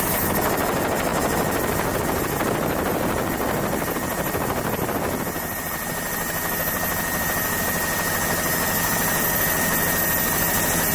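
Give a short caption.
Tour helicopter in flight, heard from inside the open-door cabin.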